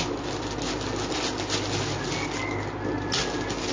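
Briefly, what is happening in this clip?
Clear plastic wrap crinkling and rustling as hands peel it off a cardboard keyboard box.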